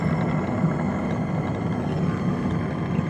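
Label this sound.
torch flame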